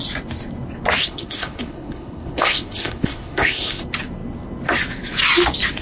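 Pages of a glossy album photo book being turned by hand: an irregular run of short paper swishes and rustles, with one sharp click about four and a half seconds in.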